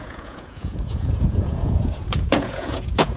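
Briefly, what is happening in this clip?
Skateboard rolling on rough concrete with a steady low rumble, broken by about six sharp clacks of the board popping and landing.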